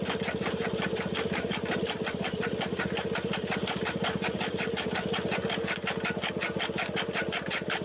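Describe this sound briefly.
Small petrol engine running steadily with a fast, even beat, belt-driving a chaff cutter (toka) as green fodder is fed in and chopped.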